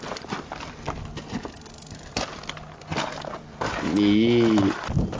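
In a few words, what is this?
footsteps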